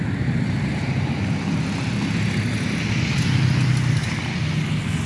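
Road traffic: a steady low rumble of cars, swelling a little about two and a half to three and a half seconds in as a vehicle passes.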